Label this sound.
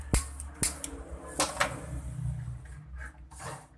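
hand tools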